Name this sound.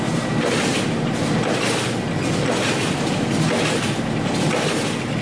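factory machine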